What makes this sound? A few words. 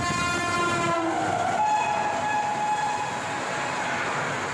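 train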